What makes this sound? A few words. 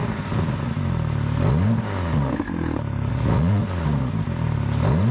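car exhaust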